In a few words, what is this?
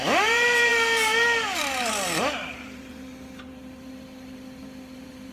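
power tool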